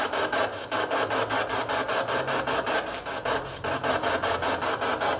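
PSB7 spirit box sweeping through radio frequencies: a chopped hiss of static pulsing about six times a second.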